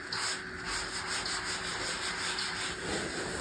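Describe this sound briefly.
A cellulose sponge rubbed in quick circular strokes over wet epoxy-grouted tile joints: faint, rhythmic rubbing as the sponge smooths and cleans the joints.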